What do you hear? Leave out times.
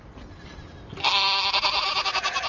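A goat bleating.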